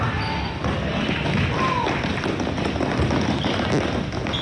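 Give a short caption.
A basketball bouncing on a gym floor during play, under the voices of players and spectators.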